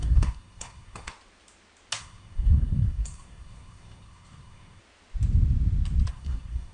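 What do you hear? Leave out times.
Typing on a computer keyboard: scattered, irregular key clicks, with a few soft low rumbles in between.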